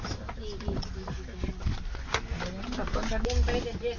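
Indistinct voices in an aircraft cabin over a low, steady rumble, with a few sharp clicks.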